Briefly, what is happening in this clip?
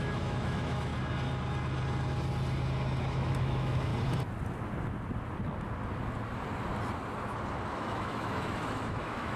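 Road traffic on the highway overpasses: a steady wash of tyre and engine noise with a low engine hum underneath.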